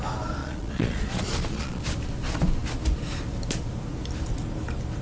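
A person moving about and getting down to the floor: one sharp thump about half a second in, a softer knock a little later, and scattered short rustles and clicks over a steady low hum.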